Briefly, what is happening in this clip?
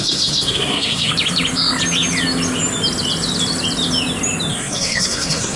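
A songbird singing.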